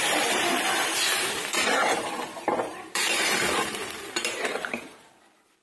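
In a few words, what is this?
stirring pan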